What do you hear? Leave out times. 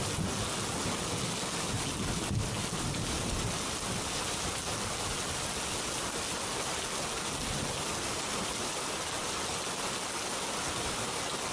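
Heavy rain falling steadily.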